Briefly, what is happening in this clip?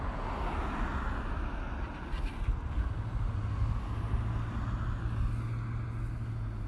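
Busy road traffic: a continuous wash of cars and trucks going by, swelling each time a vehicle passes close.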